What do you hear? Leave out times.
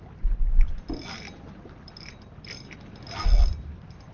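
A fishing reel's mechanism clicking in four short bursts while a hooked blue shark is played on the rod, with low thumps on the microphone in between.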